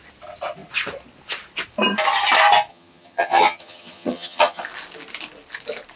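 Dishes and utensils clattering: a series of short knocks and clinks, with a louder, longer rush of scraping noise about two seconds in and a shorter one a second later.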